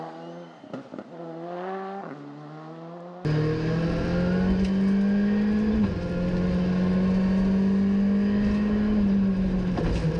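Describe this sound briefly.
Škoda Fabia rally car engine revving hard, its pitch climbing and dropping over and over through gear changes as the car drives the stage.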